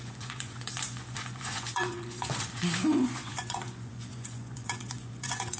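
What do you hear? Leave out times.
Hands packing brown sugar onto a ham: irregular light taps, scrapes and rustles over a low steady hum.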